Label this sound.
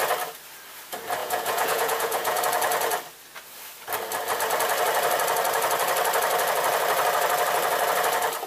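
overlocker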